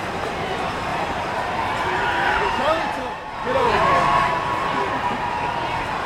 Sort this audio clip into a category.
Soundscapes > Urban